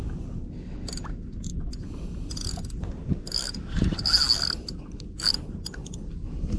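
Daido Spectre PS 4000 spinning reel ratcheting in bursts under load as a big cobia on the line pulls against the bent rod during the fight. A thin high tone comes in about three and a half seconds in and again around four and a half and five and a half seconds. A steady low rumble runs underneath.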